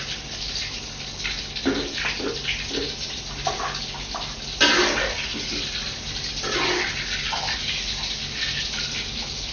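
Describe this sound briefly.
Water running and splashing into a container, with a few sharp knocks.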